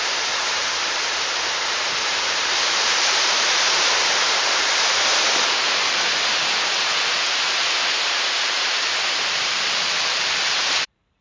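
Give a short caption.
Steady rush of surf washing on a sandy beach, its level changing abruptly several times.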